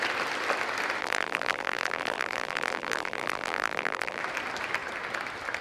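Audience applauding: dense, steady clapping from many hands, easing slightly near the end.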